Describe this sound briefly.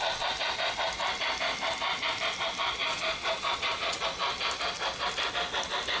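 Märklin H0 model steam locomotive running.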